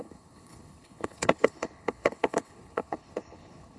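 A quick, irregular run of sharp clicks and taps, several a second, starting about a second in and stopping shortly before the end.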